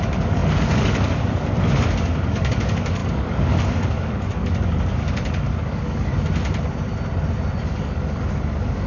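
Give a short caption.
Scania DC9 9.0-litre diesel engine and ZF Ecomat automatic gearbox of a Scania N94UB bus, heard from inside the saloon while under way.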